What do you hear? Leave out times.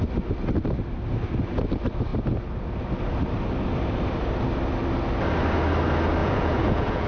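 Car running on a climbing mountain road: steady engine hum mixed with tyre and road noise.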